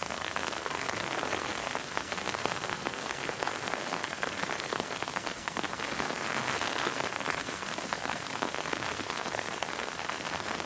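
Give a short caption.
Steady rain falling, an even hiss of drops that does not let up.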